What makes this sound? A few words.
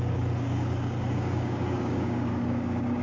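excavator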